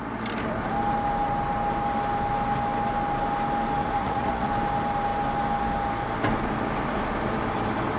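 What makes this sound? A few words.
tractor engine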